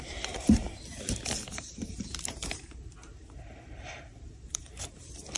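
Paper wrapper of a chocolate bar rustling and crinkling as it is handled, with a sharp knock under a second in. It goes mostly quiet after about three seconds, with a couple of faint clicks.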